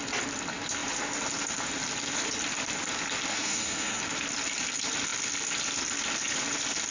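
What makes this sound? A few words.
deep frying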